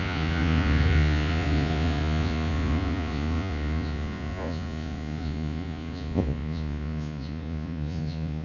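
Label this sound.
motor vehicle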